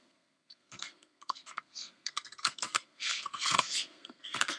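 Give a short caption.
Typing on a computer keyboard.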